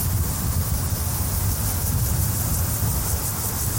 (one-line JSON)
{"title": "Morasko, Deszczowa Rd. - flight before noon", "date": "2015-08-09 11:27:00", "description": "a small plane flying over the meadow. cricket chirping everywhere. some sounds of the city reach this place, inevitable traffic noise from a nearby street. dogs baying.", "latitude": "52.47", "longitude": "16.91", "altitude": "95", "timezone": "Europe/Warsaw"}